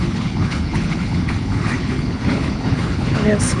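Steady low rumble of store background noise with a few faint knocks as the phone is carried along a shop aisle; a woman's voice starts near the end.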